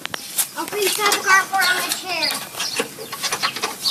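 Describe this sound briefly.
A bird calling several times in short pitched calls, with scattered sharp clicks from hand tools being handled.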